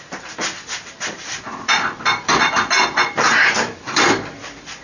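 Kitchen clatter: dishes and utensils being handled, a run of irregular clinks and knocks that grows busiest a little past halfway and thins out near the end.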